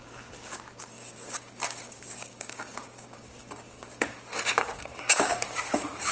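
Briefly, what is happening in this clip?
A cardboard shipping box being opened and handled by hand.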